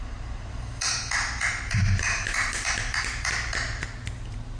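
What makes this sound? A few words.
taps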